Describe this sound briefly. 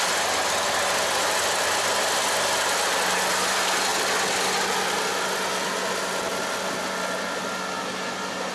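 ANR460 rice combine harvester's engine running steadily while working through flattened, lodged rice.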